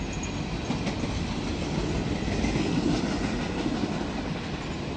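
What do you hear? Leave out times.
Freight cars of a Norfolk Southern train (boxcars, tank cars and covered hoppers) rolling steadily past: a continuous rumble with the wheels clacking over the rail joints and brief high wheel squeals now and then.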